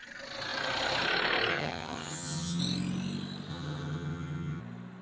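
Isuzu D-Max 2.5-litre turbo-diesel double-cab pickup driving past over a loose gravel track. The tyres crunch on stones, growing louder as it approaches. From about one and a half seconds in, the diesel engine's low drone carries as it pulls away, fading near the end.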